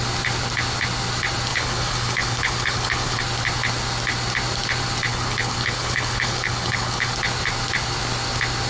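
Typing: a run of short, sharp key clicks at an uneven pace of about three a second, starting about half a second in.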